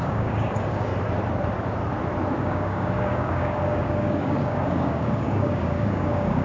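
A motor running steadily: a low, even drone with a faint high steady whine joining about two seconds in.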